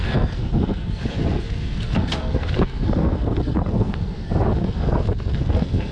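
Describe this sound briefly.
Wind rushing over the microphone as a cyclocross bike rides fast over rough, bumpy ground. Frequent knocks and rattles come from the bike bouncing on the terrain.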